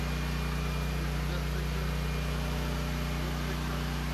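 Honda-powered PWHG 6901 portable generator running steadily on natural gas while carrying a whole-house load: a loud, continuous engine drone with a low hum.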